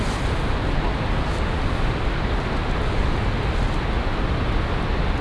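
Steady rushing noise with a deep rumble underneath, and a few faint ticks.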